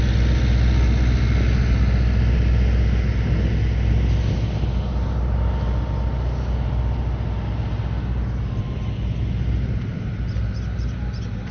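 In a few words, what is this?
engine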